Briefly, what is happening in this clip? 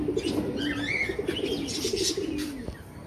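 Pigeons cooing continuously in an aviary, with smaller birds giving short sweeping chirps over them several times.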